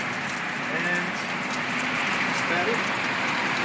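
Water from a drip irrigation line spraying and splashing down a stack of garden-wall modules: a steady hiss with fine ticks of falling drops.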